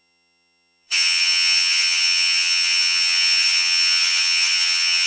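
Craft heat tool blowing hot air: a steady high whine over a rushing hiss, starting abruptly about a second in after total silence. It is heating puff paint so that it lifts into a fluffy texture.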